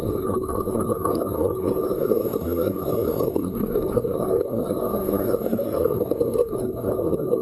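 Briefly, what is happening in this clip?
Underwater sound picked up through a camera housing: a steady, muffled rush of water with the gurgle of scuba divers' exhaust bubbles.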